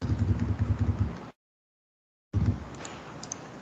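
Typing on a computer keyboard, picked up by a desk microphone, in two bursts of rapid clicking about a second apart. The sound cuts in and out abruptly with dead silence between.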